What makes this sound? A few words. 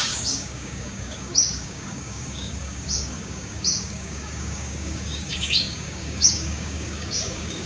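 bird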